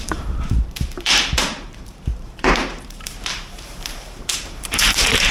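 Gear being handled and packed up: a few short swishes and knocks, a second or so apart. Near the end a wood fire crackles in a stone fireplace, a dense run of pops and clicks.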